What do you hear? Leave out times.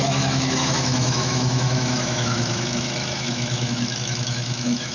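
Engine of a custom zero-turn riding mower built on a Toro TimeCutter, running steadily while mowing and growing fainter as it drives away.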